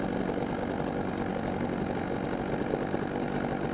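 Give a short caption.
1962 Evinrude Lark IV 40 hp two-cylinder two-stroke outboard motor running steadily just after a carburettor rebuild, which the owner says still doesn't sound right and needs more adjustment.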